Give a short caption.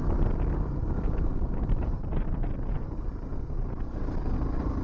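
Dual-sport motorcycle engine running while the bike is ridden along a rough dirt trail.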